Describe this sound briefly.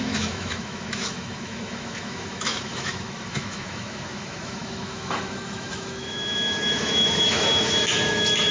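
Foundry sand-screening machine running with a steady rumble while moulding sand pours through its mesh, with scattered clicks and knocks.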